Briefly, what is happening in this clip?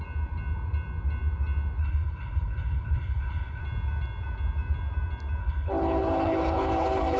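Low steady rumble with faint distant horn tones as the train approaches.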